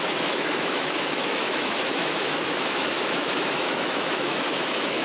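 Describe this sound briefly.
Snowmelt mountain stream rushing, a steady even hiss of water that holds at the same level throughout.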